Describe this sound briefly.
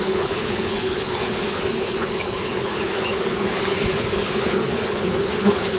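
Honeybee colony in an open hive roaring, a steady, unbroken hum of many wingbeats. The beekeeper takes the roar as the sign that the queen is on that side of the hive.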